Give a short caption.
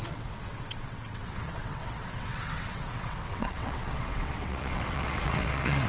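DAF XF truck's diesel engine running under way, a steady low drone with road noise.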